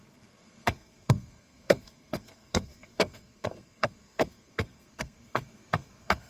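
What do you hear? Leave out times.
Chopping strikes on bamboo.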